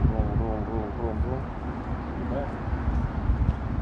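A man's voice saying a few indistinct words in the first second and a half and once more briefly later, over a low, uneven rumble of wind on the microphone.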